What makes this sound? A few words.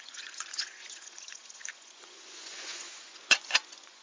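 cookware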